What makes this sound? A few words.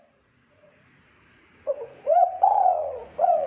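dove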